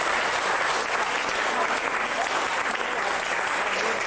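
An audience applauding: many hands clapping at a steady level.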